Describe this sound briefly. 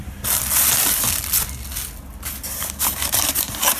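Plastic bubble wrap crinkling and crackling as a hand pulls it out of a cardboard box. A few faint crackles come first.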